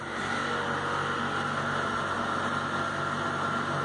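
Steam sterilizer's vacuum pump running during the pre-vacuum phase: a steady mechanical hum with a high whine, growing louder in the first half-second and then holding level.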